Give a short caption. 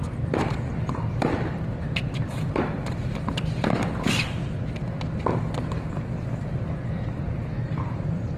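Tennis rally on a hard court.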